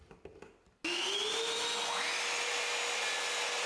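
Bosch sliding mitre saw and its attached dust extractor starting up about a second in and running steadily at speed, a higher whine rising in a second later; no cut is heard.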